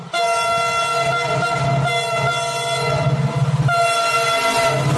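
Diesel locomotive sounding a long multi-tone horn that starts suddenly about a third of a second in and runs on with brief breaks about two and four seconds in, over the low throb of its engine as the express approaches.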